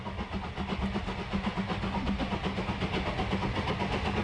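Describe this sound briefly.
A steam locomotive hauling a passenger train approaches.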